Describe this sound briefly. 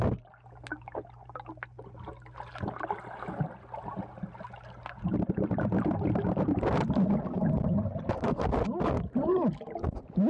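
Swimming-pool water heard through a phone microphone held underwater: muffled bubbling and churning water with frequent knocks and clicks.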